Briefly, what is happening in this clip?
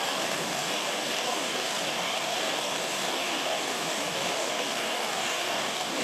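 Steady rushing and splashing of a small cascading waterfall tumbling over rock ledges.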